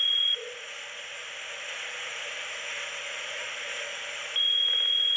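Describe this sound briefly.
Uniden Bearcat scanner's speaker playing the intercepted signal from a Uniden DX4534 cordless phone in voice-scramble mode.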